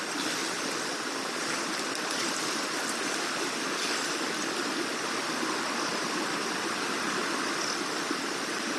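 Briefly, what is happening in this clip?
Steady, even rushing noise from outdoors with no distinct events in it.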